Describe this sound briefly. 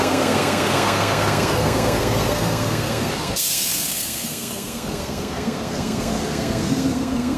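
Vehicle noise.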